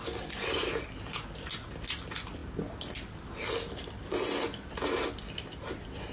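A person eating close to the microphone: wet chewing and smacking in short irregular bursts, the loudest two a little past the middle, with scattered small clicks.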